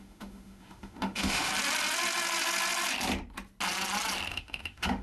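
DeWalt cordless impact driver driving the screws that fasten the cover onto a blue plastic electrical junction box. There are two runs: a longer one starting about a second in and lasting nearly two seconds, then a short one about three and a half seconds in, with light handling clicks before them.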